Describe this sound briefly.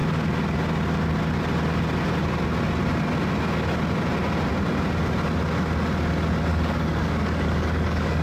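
Light high-wing propeller aircraft in level flight, heard from inside the cabin: the engine and propeller make a loud, steady drone at an unchanging pitch.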